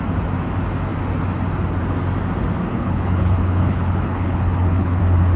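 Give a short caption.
Distant jet engines of an Airbus A330-300 airliner running steadily as it taxis, a deep steady noise with a low hum underneath.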